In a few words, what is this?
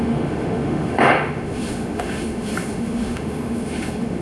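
hand mixing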